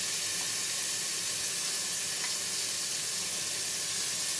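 Seasoned oxtail pieces sizzling steadily in hot oil in a pot as they brown, with one light tick about halfway through.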